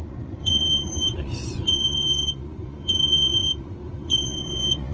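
Peterbilt 379 dash warning buzzer beeping steadily with the ignition on and the engine stopped: four high-pitched beeps about 1.2 s apart. A steady low rumble runs underneath.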